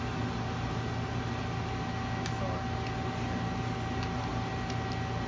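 2007 Mazak Nexus QTN 250MSY CNC lathe running with a steady hum and a high, even whine; the whine cuts off near the end.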